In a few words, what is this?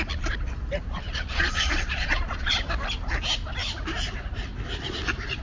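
geese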